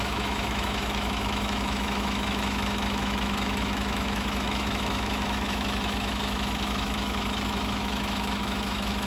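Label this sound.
bus engine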